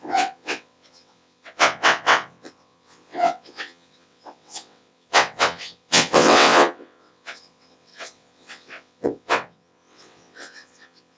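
Knocks on a soft wooden dowel held against a chair-back joint, driving apart a joint whose hide glue has been softened with vinegar. The taps come in short bursts of two to four, with pauses between them.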